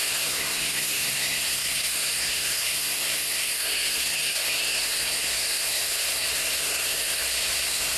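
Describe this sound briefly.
J Perkins Twister micro quadcopter hovering: the steady, high-pitched buzzing whine of its small electric motors and propellers.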